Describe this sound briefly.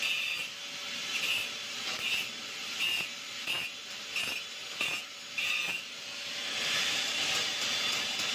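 A handheld power tool working on steel grille bars.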